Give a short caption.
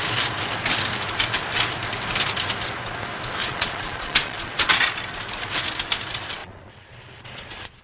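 Linotype typesetting machines clattering.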